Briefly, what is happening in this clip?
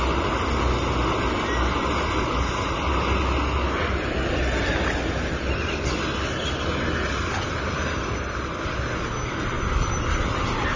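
Steady wind rumbling on the microphone, a low buffeting with a hiss above it.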